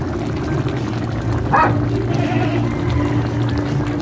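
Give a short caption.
Chicken curry with coconut milk simmering and bubbling in a pot, with a steady low hum underneath.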